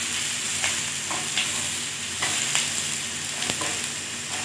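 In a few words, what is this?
stir-frying vegetables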